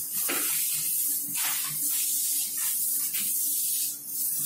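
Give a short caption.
Blackboard being wiped with a duster.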